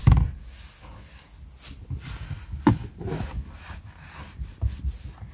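Microfiber cloth wiping cleaner foam off a leather car seat: a couple of loud bumps right at the start, then soft rubbing and rustling with a few light knocks.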